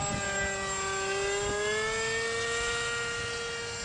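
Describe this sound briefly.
Electric motor and propeller of a foam RC parkjet whining in flight.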